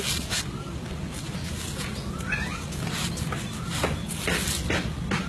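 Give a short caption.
Small dog nosing and sniffing through bark mulch and dry leaves, with soft rustles and crackles, and two faint high whimpers.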